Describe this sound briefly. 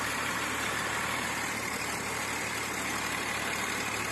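Massey Ferguson 241 tractor's three-cylinder diesel engine running steadily under load, driving a rotavator through wet paddy-field mud.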